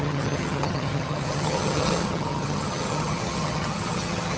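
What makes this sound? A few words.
traffic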